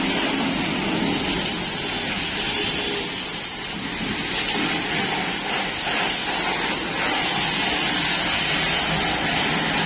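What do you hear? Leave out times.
High-pressure washer spraying a steady jet of water onto a vehicle's body, a continuous hissing spatter with no break.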